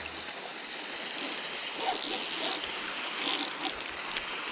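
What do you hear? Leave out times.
Okuma Stratus-V spinning reel cranked in short spurts as a twitching jig is worked, each spurt a brief whirring, clicking burst.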